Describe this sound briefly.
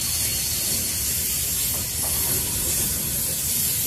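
Railroad cars rolling slowly through a rail yard, their steel wheels squealing against the rails in thin high tones over a low rumble.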